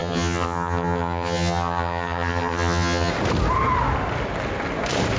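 Kendo bout: several sharp cracks of bamboo shinai striking each other and the fencers' armour, with thuds of stamping feet. Short, drawn-out kiai shouts rise and fall between the strikes.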